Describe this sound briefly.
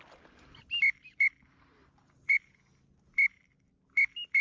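A teal whistle call blown in short, sharp peeps, singly and in quick runs of two or three, with an occasional note that rises and falls, used to call in a flock of teal.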